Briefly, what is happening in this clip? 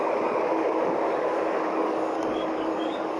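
Airbus A320-214's CFM56 turbofan engines running as the jet moves on the runway.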